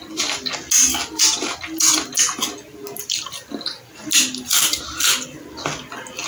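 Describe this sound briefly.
A person chewing crunchy mango slices.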